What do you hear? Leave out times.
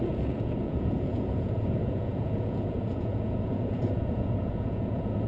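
Interior sound of a diesel express train running: a steady low engine drone with the wheels rumbling on the rails.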